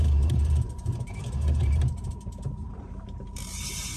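Low hum of a Cannon electric downrigger motor, running for about a second, stopping, then running again briefly about one and a half seconds in. A sharp click sounds about half a second in, and a steady hiss starts near the end.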